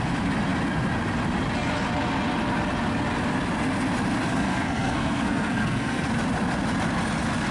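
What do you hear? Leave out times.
Coke train's hopper cars rolling past with steady wheel-on-rail noise.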